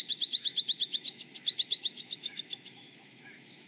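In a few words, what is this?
starling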